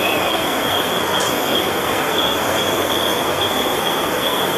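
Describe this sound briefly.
Forest ambience: a steady high insect buzz over a faint hiss.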